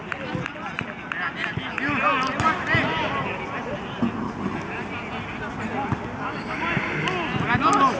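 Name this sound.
voices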